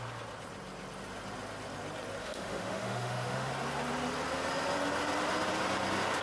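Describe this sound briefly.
1949 Bedford OB coach's straight-six petrol engine idling with a few sharp clicks, heard from the driver's cab.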